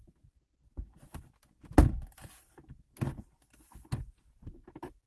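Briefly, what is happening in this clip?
Plastic centre-console trim panel around the handbrake of a Nissan Qashqai J10 being pulled upward by hand off its four retaining pegs: irregular plastic knocks, clicks and rustling.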